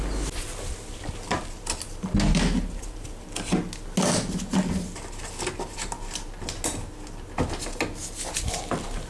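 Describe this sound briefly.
Metal hand tools clicking and knocking as a wrench loosens and tightens a car battery's terminal clamp to reconnect the battery.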